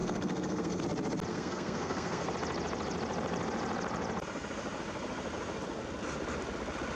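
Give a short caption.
Firefighting helicopters flying overhead: steady rotor and turbine engine noise, which changes abruptly several times.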